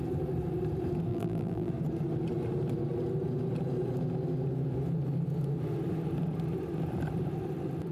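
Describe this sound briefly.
An e-bike with a TOSEVEN DM01 mid-drive motor being ridden.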